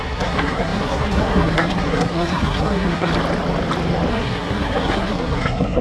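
Water splashing and rushing along the wooden hull of a sailing felucca as it moves through the river. A faint steady hum runs under it from about half a second in until near the end.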